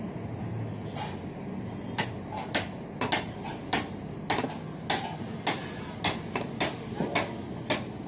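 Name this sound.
hammer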